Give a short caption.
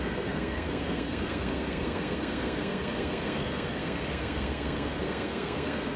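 Union Pacific manifest freight train's cars rolling past, wheels clicking over the rail joints.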